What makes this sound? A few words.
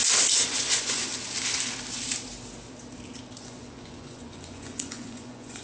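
plastic bag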